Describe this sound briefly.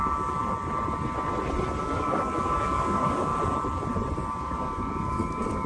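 Aeolian wind harp's strings sounding in the wind over a pipe resonator: a steady cluster of close high tones.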